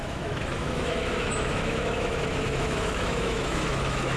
Usandizaga Kalea, Donostia, Gipuzkoa, Espagne - Usandizaga Kalea
cosmopolitan atmosphere, street cafes and tasteful restaurants
Captation ZOOM H6